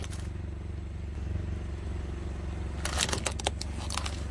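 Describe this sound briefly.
A car tyre rolling slowly over hollow plastic toys, which crack and crunch in several clusters of sharp snaps. Under them runs the low, steady sound of the car's engine.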